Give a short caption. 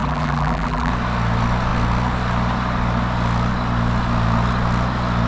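Fendt 415 Vario tractor's six-cylinder diesel engine running steadily under load while pulling a reversible plough.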